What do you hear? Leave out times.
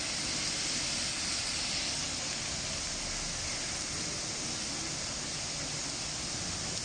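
Heavy rain pouring down steadily, a dense even hiss.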